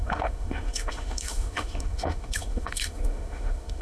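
Close-miked biting into and chewing a mooncake-style pastry: a quick series of sharp mouth clicks and soft crunches, over a steady low hum.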